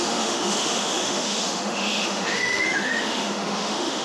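Steady background hiss, with a single short whistled note about two seconds in that slides slightly down in pitch.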